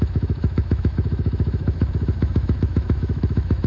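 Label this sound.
motorcycle engine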